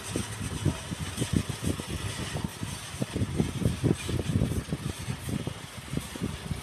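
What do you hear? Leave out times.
Diesel engines of heavy trucks running steadily, a transit mixer truck among them.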